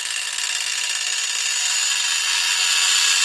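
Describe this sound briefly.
Hydraulic press running with a steady motor whine while the ram slowly crushes a brass piece. The pitch and tone of the whine change abruptly a few times.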